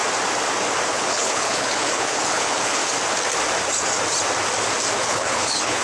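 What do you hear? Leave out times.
Steady rush of flowing stream water, with scattered light clicks and ticks on top of it.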